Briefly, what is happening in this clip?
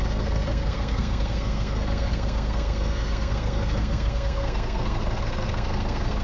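Hop-harvesting machinery running with several steady high whining tones.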